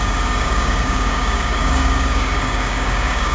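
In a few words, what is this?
machinery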